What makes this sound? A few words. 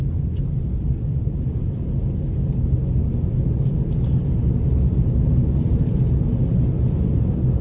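car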